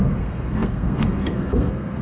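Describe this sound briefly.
Hand tools clicking and clinking on the steel top nut and shaft of an old shock absorber as it is worked loose.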